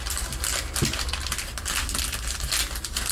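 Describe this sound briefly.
Irregular clicks and taps with some crinkling, the sound of things being handled on a desk.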